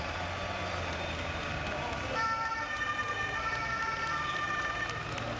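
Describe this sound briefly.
Street noise at a mass race start.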